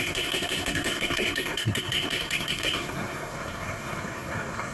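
Wire whisk beating liquid egg and cheese in a glass bowl: quick, even clicking and clinking against the glass, about six strokes a second, which stops about three seconds in.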